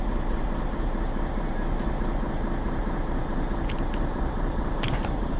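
Mercedes-Benz Citaro G C2 Euro 5 articulated diesel bus running, a steady low engine and road rumble, with a few light clicks or rattles in the second half.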